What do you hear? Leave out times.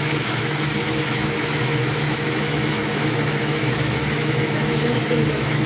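Pieces of painted spiny lobster sizzling and bubbling in butter sauce in a steel frying pan over a gas flame, a steady frying hiss, with an even low hum underneath.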